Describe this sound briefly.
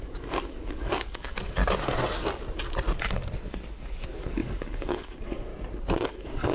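Close-miked crunching and chewing of mouthfuls of soft, powdery dyed shaved ice, a dense, irregular run of small crunches, with a metal spoon now and then scooping ice in a plastic bowl.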